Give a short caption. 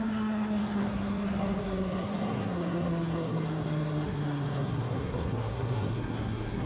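Carlton SP6016TRX stump grinder's engine running steadily at high speed.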